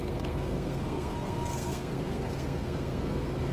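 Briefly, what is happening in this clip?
Scania Citywide 12 LF city bus heard from inside the passenger cabin while driving: steady engine and road rumble.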